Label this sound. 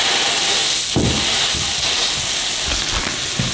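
frying food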